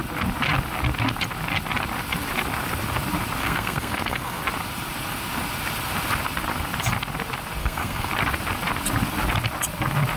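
A motorcycle riding along a concrete road: wind rushing over the microphone with engine and tyre noise underneath, and irregular small knocks and rattles.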